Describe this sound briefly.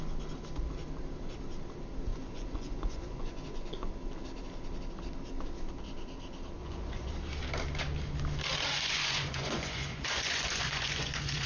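Pencils scratching on notebook paper, fading in from silence over a steady low room hum.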